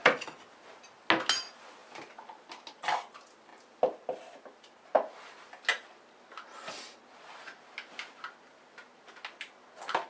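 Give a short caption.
Kitchen clatter of a plate and utensils on the countertop: a plate set down and a stick blender's blending shaft taken off and knocked against the plate to shake off thick mayonnaise. Scattered sharp knocks and rattles.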